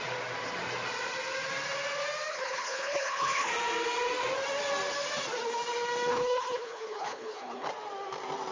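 Formula One car's V8 engine at high revs, accelerating hard: its pitch climbs, drops back at each gear change and climbs again several times, growing louder and then falling away suddenly about six and a half seconds in.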